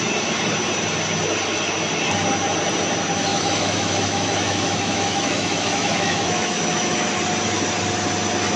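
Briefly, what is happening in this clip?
Snack-food extrusion line running: a steady machine roar of motors and fans, with several held hum tones.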